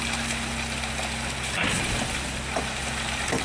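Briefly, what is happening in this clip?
Steady low drone of a truck-mounted concrete mixer pump running, with about a dozen wet slaps and knocks at uneven intervals as fresh concrete is pumped out of the pipe and worked by shovel.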